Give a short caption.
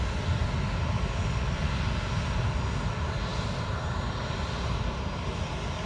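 Jet engines of a Boeing 737-700 running as it taxis and powers up for takeoff.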